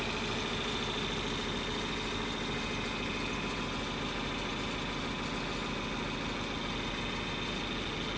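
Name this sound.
engine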